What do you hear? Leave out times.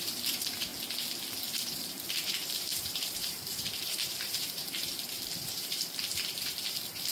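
Steady rain falling: a dense even hiss with many close raindrop ticks.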